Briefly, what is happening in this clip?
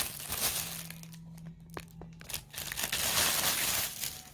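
Clear plastic wrapping crinkling and rustling as it is pulled off a roll of holographic heat transfer foil.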